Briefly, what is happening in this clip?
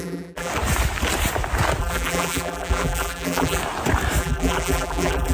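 Yamaha Ténéré 700 parallel-twin engine running at a steady road speed, with wind.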